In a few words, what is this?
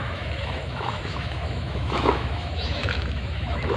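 water splashing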